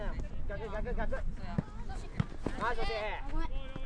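Young players calling and shouting across a youth soccer pitch, with two sharp thuds of a soccer ball being kicked, about half a second apart, near the middle.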